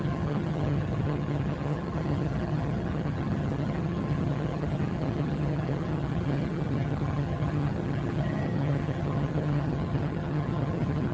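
N700-series Shinkansen train approaching on the through track, heard as a steady low rumble and hum that starts to swell near the end.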